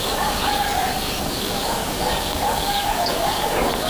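Small birds chirping in short, scattered high calls over a steady outdoor background hiss.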